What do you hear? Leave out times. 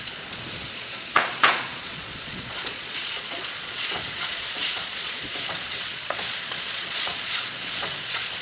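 Chopped onions sizzling in oil in a nonstick frying pan over a turned-up gas flame, stirred with a wooden spatula that knocks and scrapes against the pan.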